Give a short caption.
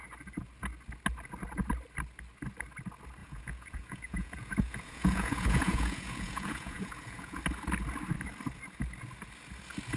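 River water rushing and splashing around a wooden dory's hull as it runs rough water, with wind rumbling on the microphone.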